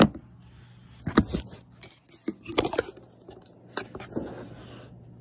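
Fluffy, crumbly slime being squished, stretched and pulled apart by hand, in four short bursts of crackly squelching.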